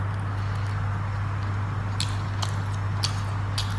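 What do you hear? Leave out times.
Close-up eating sounds of rice and fish curry being chewed.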